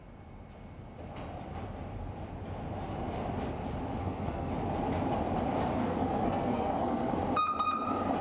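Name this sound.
subway train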